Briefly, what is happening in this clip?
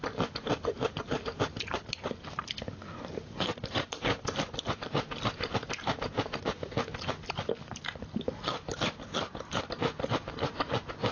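Close-miked crunchy chewing and biting of small green oval morsels: a dense, continuous run of crisp crunches and crackles.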